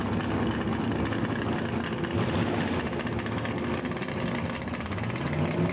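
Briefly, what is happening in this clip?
Drag-racing engines of front-engine dragsters running loudly and revving, their pitch sweeping up and down several times.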